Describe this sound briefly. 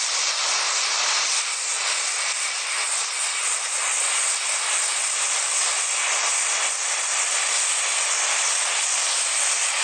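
A gas torch flame hissing steadily as it heats a steel bar red-hot for bending.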